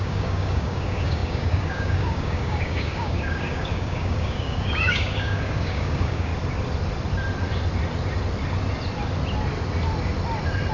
草湳溼地, 桃米里, Puli Township - Bird sounds
Wetlands, Bird sounds
Zoom H2n MS+XY
Puli Township, Nantou County, Taiwan, 27 March, 09:10